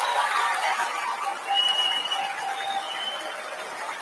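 A large arena crowd applauding, the applause slowly dying down.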